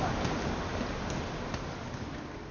Students are playing basketball, Sony PCM D50